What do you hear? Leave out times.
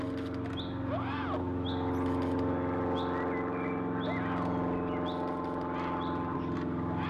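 A steady motor drone made of several even tones runs throughout.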